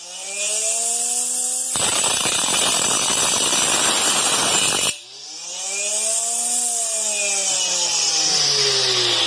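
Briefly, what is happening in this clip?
Homemade cutter driven by a hair-dryer motor, its small cutting disc grinding into an aluminium tube in about six long passes, with brief gaps where the motor's whine rises and falls in pitch. The disc is old and blunt, so it cuts slowly.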